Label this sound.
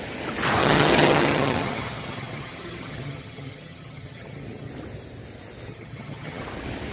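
ocean waves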